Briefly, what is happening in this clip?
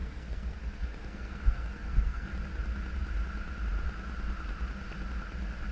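Wind buffeting the microphone of a moving camera: an uneven low rumble throughout, with a faint steady hiss above it.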